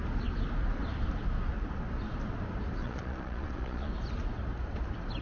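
Outdoor city ambience: a steady low background rumble with a few short, high, falling bird chirps scattered through it.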